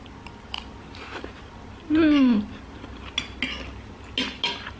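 Metal spoon and fork clinking against a plate in several sharp clicks, the two loudest close together near the end. About two seconds in, a short hum with falling pitch from the eater.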